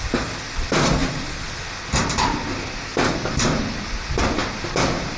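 Garage door extension spring hook and steel hanger hardware knocking and clicking as they are worked by hand: about eight sharp knocks at irregular spacing, the loudest about a second in and about three and a half seconds in.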